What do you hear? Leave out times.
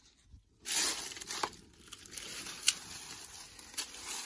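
Dry grass and leaves crackling and crunching.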